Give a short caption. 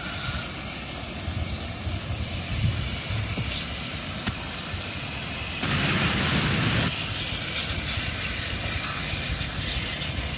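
Garden hose pistol spray nozzle hissing steadily as a fine spray of water washes mud off a plastic toy truck.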